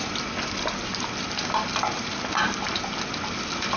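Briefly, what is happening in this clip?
Wooden spatula stirring dal in a stainless steel pot, with a few sharp knocks and scrapes of the spatula against the metal.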